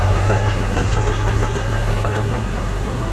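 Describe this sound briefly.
Small crawler bulldozer's diesel engine running steadily under load as it pushes loose soil with its blade.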